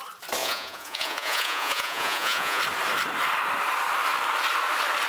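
Skateboard wheels rolling on a smooth floor: a knock about half a second in, then a steady rolling noise that builds and holds.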